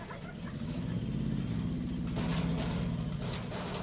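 Tata Ace mini truck pulling away at low speed, its engine running with a steady low note that grows louder about a second in.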